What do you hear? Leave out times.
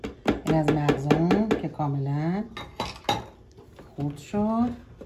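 A food processor being taken apart after chopping nuts.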